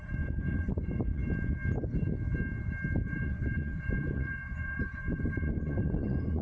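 Adelaide Metro 4000 class electric train approaching: a heavy, uneven low rumble with a steady high-pitched whine of several tones over it.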